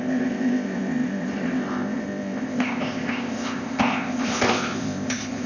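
Steady low electrical hum, with a few faint soft knocks and scuffs about halfway through.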